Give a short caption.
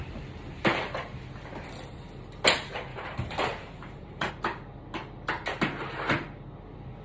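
Irregular knocks, taps and rustles of a person handling things at close range while cleaning a room.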